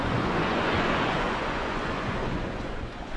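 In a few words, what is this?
ocean waves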